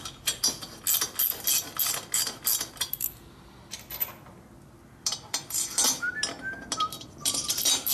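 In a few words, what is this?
ratchet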